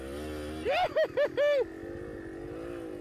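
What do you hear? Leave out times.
Two-stroke dirt bike engines revving hard and unevenly, the pitch rising and falling over and over as the bikes fight for grip on a slick, muddy hill climb.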